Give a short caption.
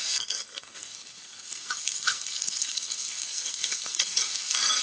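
Vegetables sizzling in a wide black metal pan while a metal slotted skimmer stirs them, with repeated short scrapes and clinks of the skimmer on the pan.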